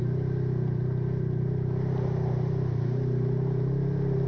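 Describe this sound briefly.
Off-road vehicle engine running loud and steady as it drives along a dirt trail.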